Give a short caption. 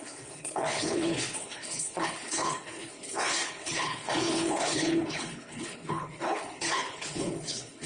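Sliced onions sizzling in hot oil in a nonstick wok, stirred with a spatula that knocks and scrapes against the pan again and again.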